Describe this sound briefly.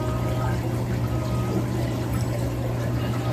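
Aquarium equipment running.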